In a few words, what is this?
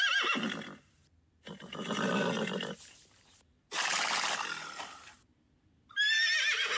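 horse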